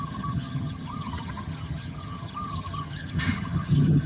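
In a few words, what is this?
rooster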